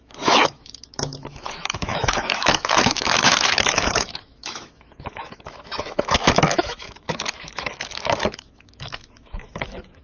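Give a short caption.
Cardboard trading-card hanger box being torn open and handled, with cello-wrapped card stacks pulled out.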